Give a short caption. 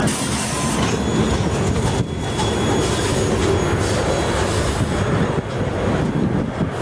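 Loaded rock hopper cars of a freight train rolling past close by: steel wheels clacking and rattling over the rails, with thin high wheel squeal at times.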